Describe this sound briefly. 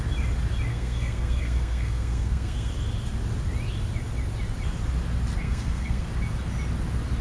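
Birds chirping.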